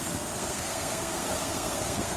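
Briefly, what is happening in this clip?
Rough sea surf breaking and washing over a pebble beach, mixed with strong wind buffeting the microphone in a steady, dense rush of noise.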